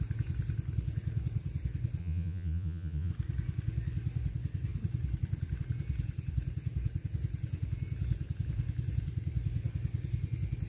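A small engine running steadily, with a fast, even low pulsing throughout.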